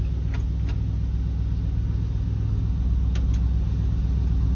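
Chevrolet 350 small-block V8 idling steadily, with a few light clicks over it.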